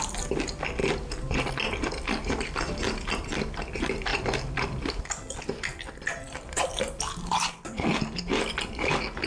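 Close-miked chewing of crisp food: a dense, irregular run of small crunches and mouth clicks.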